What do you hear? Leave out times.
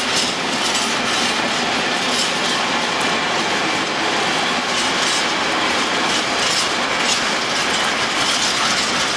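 Freight train of tank wagons rolling past: a steady noise of steel wheels on rail, with repeated clicks as the wheels cross rail joints.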